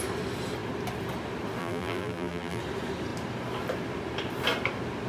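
Eastwood bead roller turning as a bead is rolled into a sheet-metal panel: a steady rumble with scattered light clicks.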